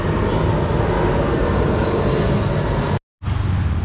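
Steady low rumble of outdoor background noise, cut off to silence for a moment a little after three seconds in.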